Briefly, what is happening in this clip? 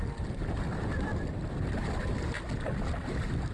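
Dragon boat crew paddling in unison.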